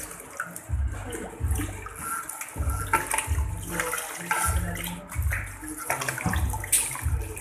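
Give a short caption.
Running water from a salon basin's spray hose splashing into the sink as long hair is rinsed and worked by hand.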